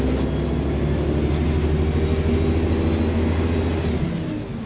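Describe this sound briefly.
Volvo Olympian double-decker bus's diesel engine heard from inside the passenger saloon, running under load with a deep, steady drone.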